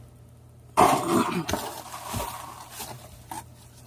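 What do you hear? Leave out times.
Paper and cardboard packaging rustling and scraping as it is handled.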